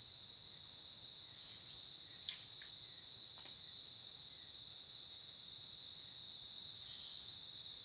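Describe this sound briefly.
Dense, steady chorus of rainforest insects, a high-pitched ringing in several layers that never lets up. A few faint clicks and three short high tones come and go over it.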